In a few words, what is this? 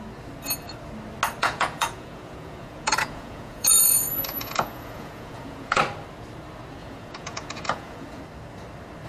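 kickstand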